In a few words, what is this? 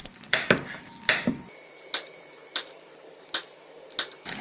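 knife chopping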